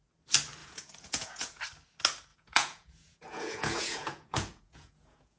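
Palm Portable Keyboard being folded shut: a run of sharp plastic clicks and snaps from its folding hinges and sliding halves, with a brief rubbing slide about three and a half seconds in.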